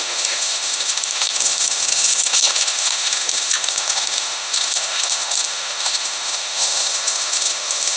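Scattered metal clicks and clinks of camera crane parts being handled and fitted together, the sharpest a little under two and a half seconds in.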